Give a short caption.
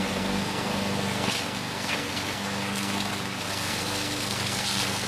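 Troy-Bilt TB360 21-inch walk-behind lawn mower running steadily while cutting grass, a continuous engine drone.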